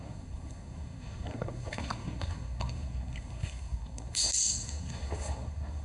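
A dog-training clicker gives one sharp double click about four seconds in, marking the dog's calm down. Around it are a few faint small clicks and handling sounds over a low steady hum.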